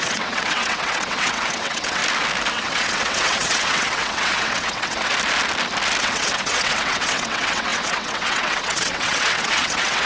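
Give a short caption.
Steady rushing, crackly noise of a road bike moving at speed: wind over the handlebar-mounted camera and tyres rolling on asphalt.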